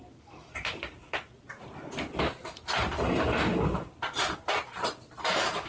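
Plastic baby push walker rattling and knocking as it is pushed and bumped across a tile floor: an uneven string of clacks, with a rougher rolling clatter in the middle.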